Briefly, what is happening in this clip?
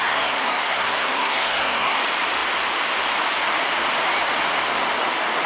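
Small waves breaking and washing up a sandy beach, a steady hiss of surf.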